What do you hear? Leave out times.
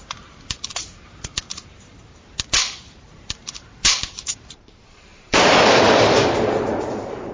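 Gunfire at a shooting range: a few loud, sharp shots early on and again later, with many fainter shots and clicks between them.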